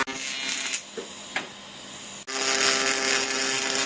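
Electric welding arc buzzing steadily as a steel-and-aluminium motor mount is welded onto an e-bike frame. The buzz stops shortly after the start, leaving a quieter hiss with a couple of faint ticks, comes back at about two and a half seconds, and cuts off suddenly near the end.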